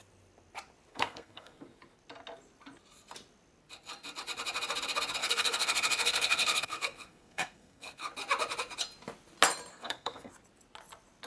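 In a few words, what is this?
handsaw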